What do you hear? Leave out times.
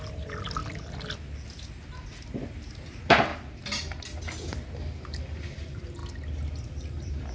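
Water running from a hose into a plastic bucket as a hand rubs and rinses chunks of raw meat, with irregular small splashes and sloshes.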